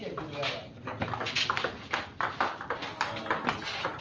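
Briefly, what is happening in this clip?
Table tennis rally: the ball clicking sharply off the bats and the table in a quick run of hits.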